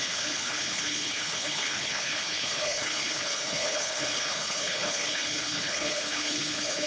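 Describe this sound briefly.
Steady whirring of a running ceiling fan, with a faint hum.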